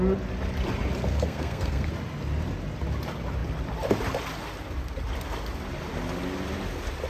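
Jeep engines running at crawling speed as they drive through a shallow muddy creek, a steady low rumble with a single sharp knock a little past halfway.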